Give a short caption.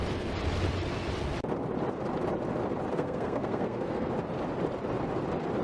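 Heavy storm wind and rain.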